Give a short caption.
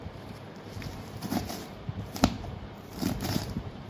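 A kitchen knife slicing through a bunch of fresh spinach on a cutting board: crisp crunching cuts through the stems come in irregular bursts.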